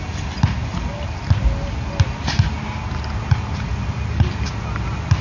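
A small dog digging at grassy ground: a string of short, sharp thuds, about one a second.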